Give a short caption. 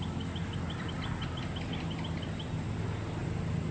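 A motor engine drones steadily, its pitch shifting a few times.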